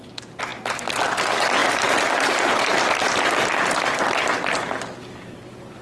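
Audience applauding: scattered first claps that quickly build into full applause, which holds for about four seconds and then dies away.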